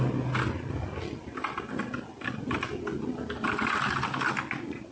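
Keys of a SIGNO KB-738 INFESTA mechanical gaming keyboard being pressed: faint, scattered key clicks, then a quick run of keystrokes a little past the middle.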